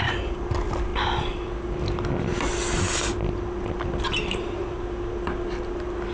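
A drinking glass set down on a wooden table with a single knock, followed by soft breathy sounds and light clicks of a fork against a plate, over a faint steady hum.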